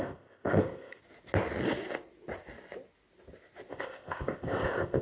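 Hand embroidery: a needle pierces cloth stretched taut in an embroidery hoop, making a few sharp taps, and silk thread is drawn through the fabric with a rasping sound, twice.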